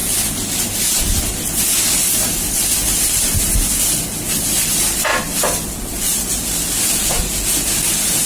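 Clear plastic wrapping around a bicycle frame rustling and crinkling in irregular bursts as the wrapped frame is lifted and handled, with a few soft knocks.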